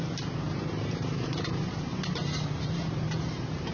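A low, steady motor hum, with sharp metal clicks of a spatula on the steel griddle every so often.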